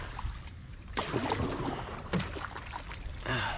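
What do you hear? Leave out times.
Kayak paddle strokes through shallow marsh water and mats of dead floating vegetation.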